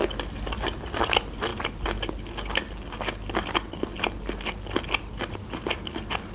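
Close-up chewing of a mouthful of sushi roll: an irregular run of small wet clicks and crunches, a few every second.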